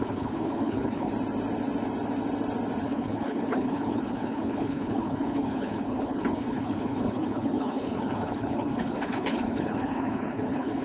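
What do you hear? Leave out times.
JCB 3DX backhoe loader's diesel engine running steadily while the backhoe digs soil and loads it into a trolley.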